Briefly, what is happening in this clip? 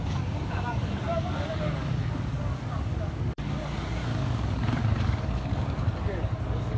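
Busy street: people talking over the steady rumble of motorcycles and other traffic.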